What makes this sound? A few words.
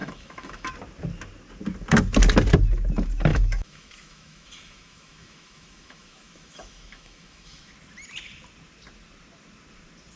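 boat gear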